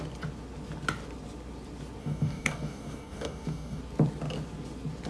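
Silicone spatula stirring thick, sticky loukoumades batter in a ceramic bowl: irregular soft squelches, scrapes and light taps against the bowl, roughly one to two a second.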